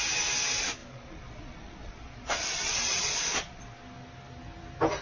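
Cordless electric screwdriver running in two bursts of about a second each, undoing screws to remove the power-board MOSFETs. A short click near the end.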